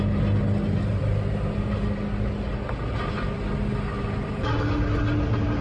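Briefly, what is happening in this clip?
Tractor engine running steadily, heard from inside the cab while towing a set of field rollers.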